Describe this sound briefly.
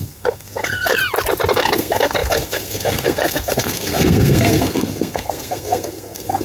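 Francolins foraging at a seed feeder: irregular light patter and pecking of feet and bills, with a few soft clucks and chirps.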